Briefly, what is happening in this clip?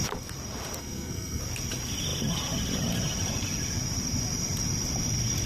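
Steady high-pitched chorus of night insects.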